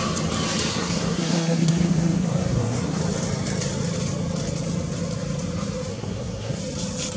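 Low hum of a motor vehicle engine, swelling about one and a half seconds in and slowly fading.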